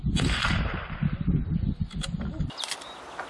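Sharp clicks from repriming a brass 11 mm Mauser case with a hand priming tool as a new percussion cap is pressed into the primer pocket. There is one loud click about three-quarters of half a second in and a few lighter clicks later, over a low rumble that stops about two and a half seconds in.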